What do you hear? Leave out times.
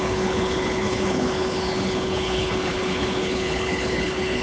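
Steady whine of an electric motor with a rush of blown air, from the electric blower that supplies the air to drive a working model beam engine.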